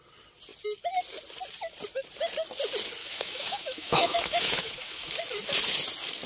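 Rustling and trampling through tall, dense grass, growing louder about half a second in. Short chirping tones run through it.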